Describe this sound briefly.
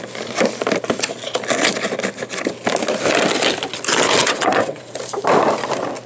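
Plastic blister packaging of a toy two-pack handled and pulled open by hand: irregular crackling, snapping clicks and rustling.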